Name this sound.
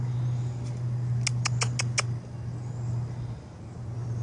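clicks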